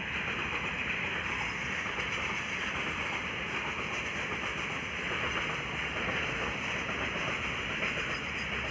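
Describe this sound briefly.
WAG-9H electric locomotive and its container freight train approaching and passing at speed.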